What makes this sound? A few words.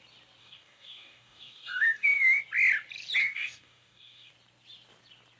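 bird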